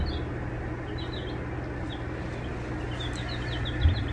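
Young pullet chicks peeping in a brooder: runs of short, high cheeps over a low steady hum, with a soft low bump about four seconds in.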